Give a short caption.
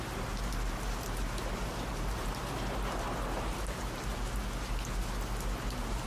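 Rain falling steadily, a dense even hiss of many small drop ticks. Low steady drone tones run underneath.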